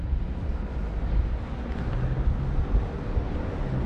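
Wind rumbling on the microphone over outdoor street ambience, with a low steady hum joining about two seconds in.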